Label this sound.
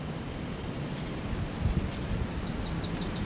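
ambience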